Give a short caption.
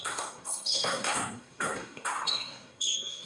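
Table tennis rally.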